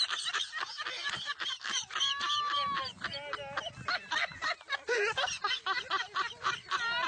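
People's voices with repeated snickering laughter, and a couple of held, high-pitched calls.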